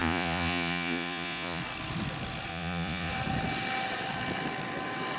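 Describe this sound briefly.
Electric RC scale Hughes 500 helicopter hovering and manoeuvring low: a steady high whine from the electric drive, several tones held together, over the noise of the main rotor.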